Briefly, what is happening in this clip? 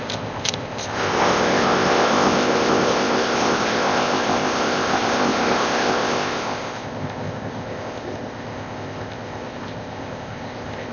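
Steady rushing of the river with many short, sharp clicks of a hand tool scraping and tapping on granite bedrock while crevicing for gold.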